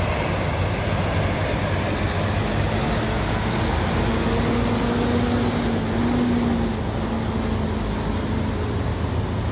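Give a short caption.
Heavy tow trucks' engines running as they roll past in a steady stream: a continuous low rumble, with a few held tones rising and fading over it.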